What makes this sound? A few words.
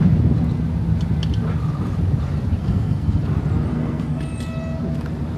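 car engine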